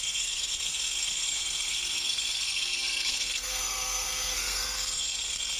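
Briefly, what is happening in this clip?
Bosch GWX 18V-15 SC cordless angle grinder cutting through a klinker brick with a multimaterial cutting disc.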